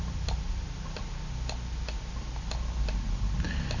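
Regular ticking, about two ticks a second, over a steady low hum.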